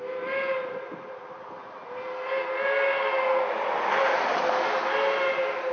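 Steam locomotive Polson #70's Ashton 6-inch three-chime whistle blowing a short blast and then a long one, a steady chord, with a hiss of steam at its loudest.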